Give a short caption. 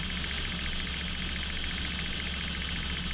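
Aircraft engine noise heard inside the cockpit in flight: a loud, steady drone with a low rumble and several steady whining tones, unchanging throughout.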